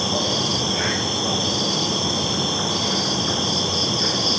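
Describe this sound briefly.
Chorus of night insects.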